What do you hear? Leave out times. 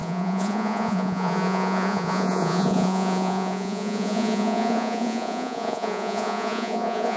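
Rally car engine approaching at speed.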